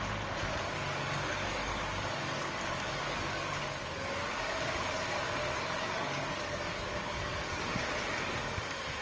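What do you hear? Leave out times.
The 1994 Ford L8000 refuse truck's Cummins 8.3-litre inline-six diesel engine running steadily.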